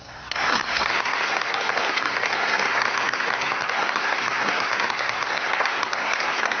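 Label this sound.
applause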